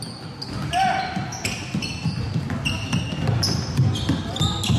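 Basketball game on a hardwood gym floor: sneakers squeaking in short bursts, the ball bouncing, and voices calling out.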